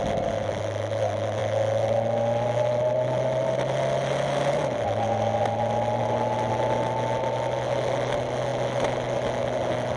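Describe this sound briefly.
Motorcycle engine running steadily as the bike rides along, picked up close by the camera mounted on the motorcycle.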